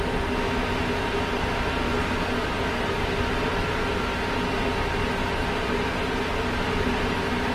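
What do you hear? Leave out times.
Steady machine whir and hum, a few fixed tones over an even hiss, typical of running fans such as a computer's or a 3D printer's.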